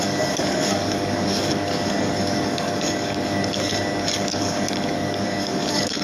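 A thin paper till receipt being handled and folded by hand, giving scattered soft crackles and clicks, with one sharper snap about five and a half seconds in. A steady electrical hum runs underneath.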